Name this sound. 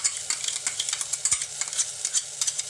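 frying paste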